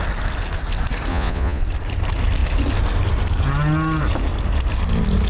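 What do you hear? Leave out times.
Cattle mooing.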